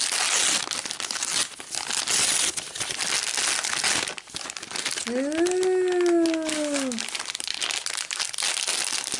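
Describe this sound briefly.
Paper and clear plastic packaging crinkling and rustling as a bag of miniature toys is rummaged through and handled.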